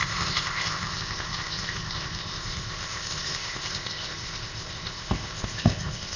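Food deep-frying in hot oil in a small stainless steel pot: a steady sizzle. In the second half a wooden spatula turns the piece, with a few short knocks against the pot near the end.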